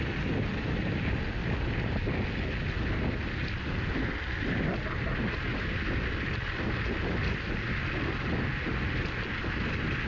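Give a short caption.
Steady wind rushing over the microphone and a low rumble from a Kaabo Mantis electric scooter riding at speed along a paved path.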